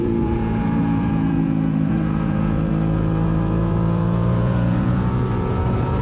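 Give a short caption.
Suzuki SV650's 90-degree V-twin engine, heard onboard at racing speed.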